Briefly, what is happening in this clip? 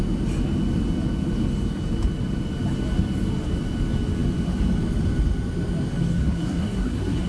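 Cabin noise of a Boeing 737-700 on the ground, its CFM56-7B engines running at low power with a steady high whine over a dense low rumble.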